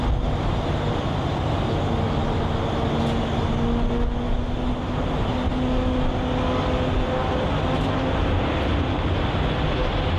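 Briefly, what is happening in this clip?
Four-engine Airbus A340 airliner's jet engines at takeoff thrust through the takeoff roll: a steady rumble with wavering engine tones.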